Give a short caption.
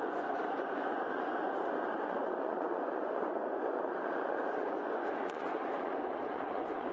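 Prague metro M1 train running on the line.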